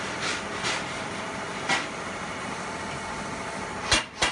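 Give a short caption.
Metal-cutting band saw running through galvanized steel pipe: a steady machine noise with a faint whine and hiss, broken by several sharp metallic clanks.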